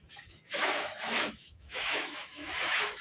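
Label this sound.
plywood sliding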